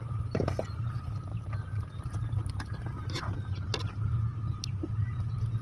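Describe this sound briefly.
Metal spatula clinking and scraping against an aluminium wok while cooked banana flower is stirred and ladled out, many short sharp clinks at irregular intervals, over a steady low rumble.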